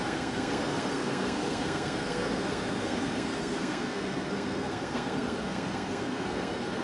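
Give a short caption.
Cabin noise inside a Boeing 737-700 on approach: a steady rush of airflow and CFM56 jet engine noise, with a high engine whine that shifts in pitch a few times.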